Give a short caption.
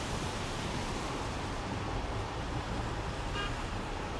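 Steady rushing noise of freeway traffic on rain-wet pavement, with a low rumble underneath.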